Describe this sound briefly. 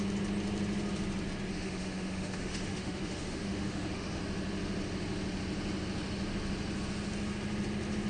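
Isuzu Cubic KC-LV280L bus's V8 diesel engine running steadily under way.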